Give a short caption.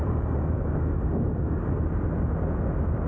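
KTM motorcycle engine running steadily at cruising speed, with wind rushing over the microphone.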